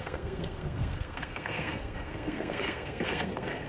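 Wind buffeting the microphone with water rushing and splashing along the hull of an Impulse 26 sailboat under way, with louder splashes about halfway through and again near the end.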